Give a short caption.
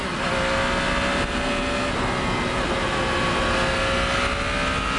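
Yamaha MT-09's three-cylinder engine accelerating through the gears.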